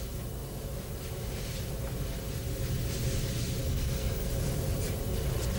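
A low, steady rumbling drone with faint soft rustles over it, growing a little louder about halfway through.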